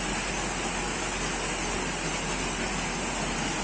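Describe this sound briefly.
Bansal multicrop thresher running steadily under load while threshing crop, driven by a Mahindra Arjun 555 DI tractor. It makes a continuous mechanical rumble and rush with a steady high hiss over it.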